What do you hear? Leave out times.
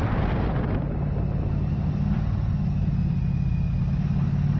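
Triumph Street Cup's 900 cc parallel-twin engine running steadily on the move, heard from the bike with wind rushing over the microphone.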